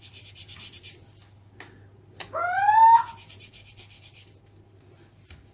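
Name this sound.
ink dauber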